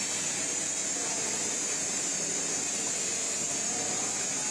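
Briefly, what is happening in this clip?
Steady, even running noise of an automatic hot foil stamping machine working on plastic cups, with no separate strokes standing out.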